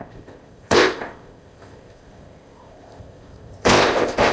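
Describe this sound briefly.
Brown paper bag crackling: two sharp snaps of the paper.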